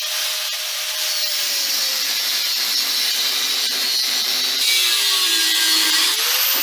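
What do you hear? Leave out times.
Corded electric angle grinder with a cut-off disc slicing through the steel wall of a tank, a steady high motor whine over the hiss of the cut.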